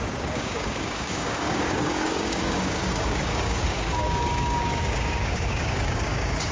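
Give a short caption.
Road traffic on a busy city street: the steady low rumble of passing cars, vans and lorries.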